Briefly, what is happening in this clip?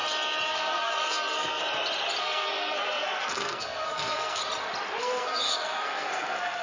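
Live basketball game sound: a ball dribbling on the court amid crowd noise and voices.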